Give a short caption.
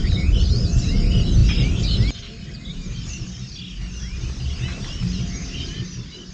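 A chorus of many small birds chirping over the pond.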